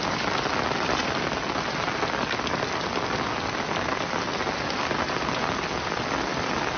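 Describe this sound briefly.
Heavy rain falling steadily, a dense hiss of drops on roofs and the wet paved lane with scattered individual drip ticks.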